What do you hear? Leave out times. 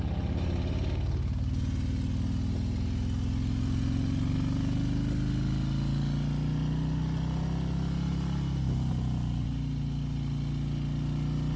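Harley-Davidson Road King's V-twin engine idling with a fast, even low pulse.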